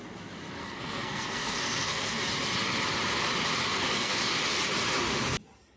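Thousands of matchstick heads igniting in a chain: a rushing hiss of flame that grows louder over a few seconds, then cuts off abruptly near the end.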